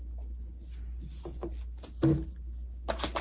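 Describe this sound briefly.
A tarot deck shuffled by hand.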